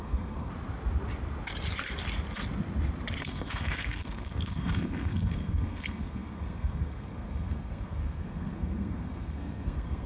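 Dry leaf litter and twigs crackling and crunching in a run of short, irregular snaps from about one and a half seconds in until past the middle, as a roe deer buck lies down on the forest floor. A steady low background noise sits under it.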